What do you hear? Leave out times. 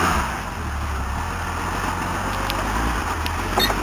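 Toyota Land Cruiser 40-series engine running at low, steady revs as the lifted 4x4 crawls over rocky ground.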